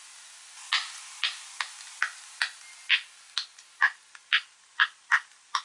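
Rainbow silicone pop it fidget toy having its bubbles pushed in one after another with the thumbs: a string of sharp little pops, about two a second, starting about a second in and varying in loudness.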